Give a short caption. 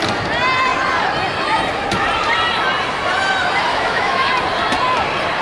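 Court sound from a wheelchair basketball game: players' voices calling across the court, with a few sharp knocks.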